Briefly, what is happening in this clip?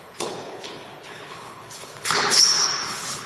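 Tennis rally in an indoor hall: three hard racket strikes on a tennis ball, each echoing.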